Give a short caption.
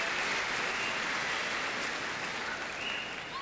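A large concert-hall audience applauding, the clapping slowly dying away.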